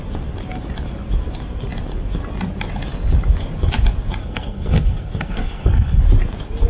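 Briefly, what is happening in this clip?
Scattered light clicks and taps over quiet ambience.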